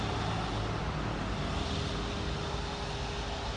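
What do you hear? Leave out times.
Airbus A340-600's four Rolls-Royce Trent 556 turbofans running at low power as the airliner rolls slowly past: a loud, steady jet rumble and whine.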